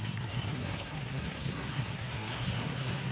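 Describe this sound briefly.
Heavy rain on a moving car, heard from inside the cabin: a steady hiss of rain and wet tyres over a constant low engine and road hum.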